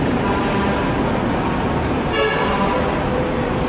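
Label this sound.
vehicle horn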